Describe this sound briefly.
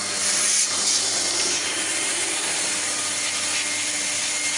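Transformer fire protection water spray (deluge) system spraying the transformer during a test.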